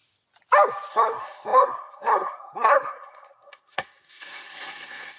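Young mountain cur barking treed at the base of a tree: five loud, evenly spaced barks about half a second apart, the sign of a squirrel treed above it.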